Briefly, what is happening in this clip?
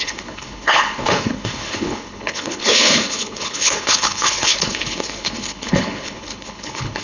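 Trading cards being handled.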